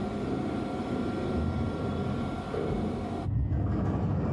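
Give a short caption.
Loud, dense mechanical rumble and drone from recordings of sewage treatment plant machinery, played back in a phonography performance.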